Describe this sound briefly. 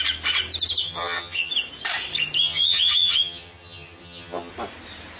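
Male Javan myna singing in bursts of rapid chattering, clicking and short whistled notes.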